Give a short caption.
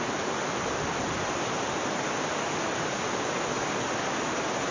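Mountain stream rushing over rocks and small cascades, a steady, even rush of water.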